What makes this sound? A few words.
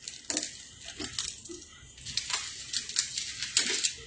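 jewellery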